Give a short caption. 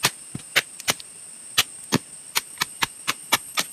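Machete blade chopping at a dug-up cu li (golden chicken fern) rhizome to trim off its roots and stems.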